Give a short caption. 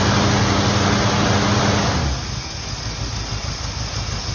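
1969 Ford's engine running for the first time after 23 years in storage: it holds a steady, higher speed.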